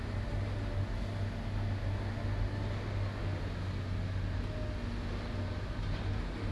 中正區光復里, Taipei City - Construction noise
In the alley, Sound from construction site
Sony PCM D50+ Soundman OKM II
9 July 2014, ~14:00